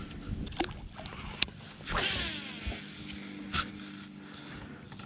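A few sharp clicks of fishing tackle being handled, then, about two seconds in, a low steady hum from the boat's electric trolling motor running.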